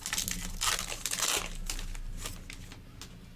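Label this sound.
card pack wrapper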